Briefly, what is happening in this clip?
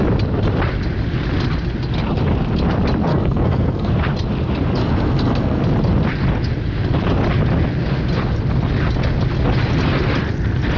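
Wind buffeting the microphone over the steady rumble of a horse-drawn training cart rolling along a dirt track behind a standardbred horse, with short clicks and knocks from wheels and hooves mixed in.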